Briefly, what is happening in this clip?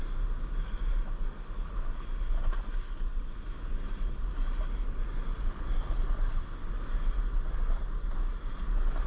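Wind buffeting an action camera's microphone at water level over a steady wash of sea water, a continuous low rumble that rises and falls without a break.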